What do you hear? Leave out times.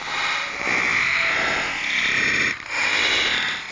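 Ocean surf breaking.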